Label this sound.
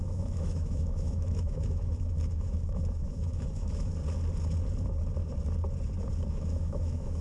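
bicycle riding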